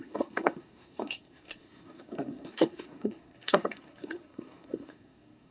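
Treasure X Dino Gold hard plastic toy T-rex being worked by hand: a scattered series of clicks and clatters from its moving jaw and parts, the two loudest about three and four seconds in.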